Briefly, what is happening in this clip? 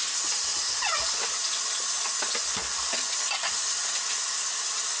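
Steady hiss with a few scattered light clicks and knocks, among kitchen sounds while macaroni and cheese is being made.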